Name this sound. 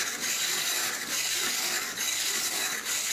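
wind-up toy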